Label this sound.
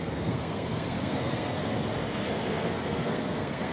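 ocean waves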